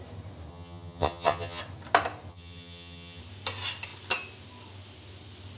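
Metal ladle clinking and scraping against a steel cooking pot while chicken curry is ladled out. The clinks come in two bunches, about a second in and again near four seconds in.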